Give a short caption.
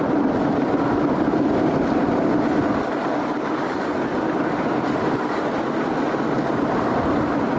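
Miniature railway train on 10.25-inch gauge track, heard from a riding carriage: a steady, continuous rumble of the carriages' wheels running on the rails, with some clatter.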